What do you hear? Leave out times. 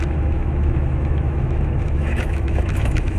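A car driving, as a dashcam picks it up: a steady low rumble of engine and road noise, with a spatter of small clicks and rattles.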